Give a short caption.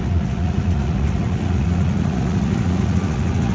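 Tabby kitten purring, a steady low rumble close to the microphone.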